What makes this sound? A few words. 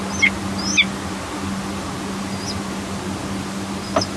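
buzzard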